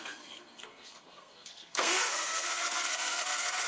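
A 20 hp Onan twin-cylinder lawn tractor engine being cranked on its electric starter. The cranking stops at the start, and after a pause of about two seconds the starter spins up again with a quick rise in pitch and cranks steadily. The engine does not catch: the owners suspect it is flooded.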